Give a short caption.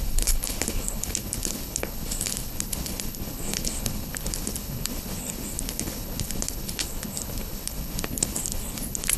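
Fire crackling, with many irregular sharp pops and snaps over a soft hiss.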